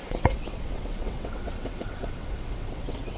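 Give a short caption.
Forest ambience: a soft hiss.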